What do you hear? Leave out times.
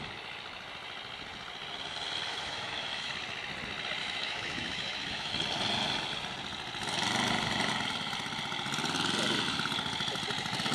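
Model aircraft's Valach 120 inline engine running in flight, its propeller turning, growing steadily louder as the plane comes in low toward the field.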